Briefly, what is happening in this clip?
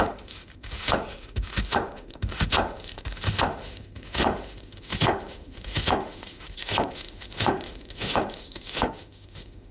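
Kitchen knife chopping vegetables on a wooden cutting board.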